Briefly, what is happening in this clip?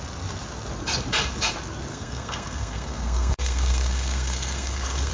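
Seasoned jerk chicken sizzling on the wire grate of an oil-drum grill over a wood and coal fire.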